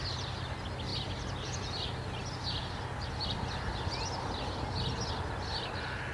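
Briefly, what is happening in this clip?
Outdoor background noise with small birds chirping busily throughout, over a low steady hum.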